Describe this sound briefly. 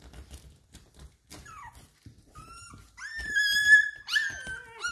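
Boxer puppies giving short high-pitched cries.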